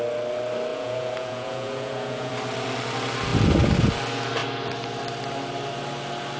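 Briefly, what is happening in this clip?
Vintage Eskimo model 10103 electric desk fan running.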